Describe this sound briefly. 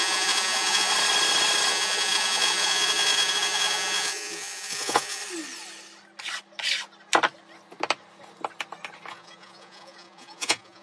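Benchtop pillar drill boring into an oak blank with a Forstner bit.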